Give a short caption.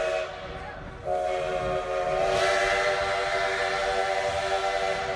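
Steam locomotive's chime whistle sounding three long, loud blasts of several tones at once.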